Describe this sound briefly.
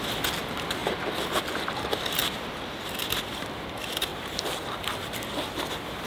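Long-bladed leuku-style knife shaving fine curls off a small wooden stick: a run of faint, irregular scraping cuts.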